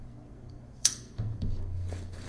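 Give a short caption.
Hands handling a cardboard shipping box.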